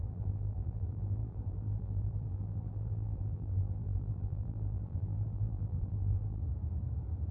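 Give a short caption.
Car driving through a road tunnel: a steady low rumble of engine and tyre noise.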